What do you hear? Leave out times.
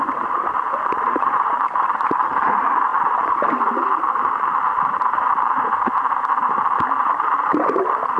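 Swimming-pool water heard from a submerged camera: a steady, muffled rushing noise with scattered faint clicks and a few swells of bubbling and gurgling.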